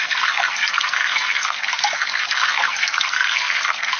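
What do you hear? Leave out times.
Gently flowing water, a steady trickle that does not change.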